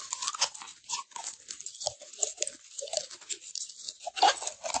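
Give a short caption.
Glossy slime being squished and stretched by hand with add-ins mixed through it, giving irregular wet clicks, pops and crackles.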